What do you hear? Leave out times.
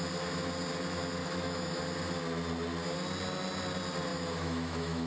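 Octocopter's eight electric motors and propellers whining steadily, heard up close from on board.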